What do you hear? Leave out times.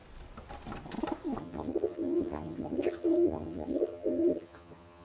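A dove cooing nearby in two bouts of wavering, repeated coos.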